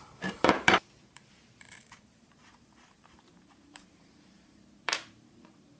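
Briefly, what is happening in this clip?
Clicks and knocks of a small rotary tool and its accessories being handled on a bench, with two short meow-like cries.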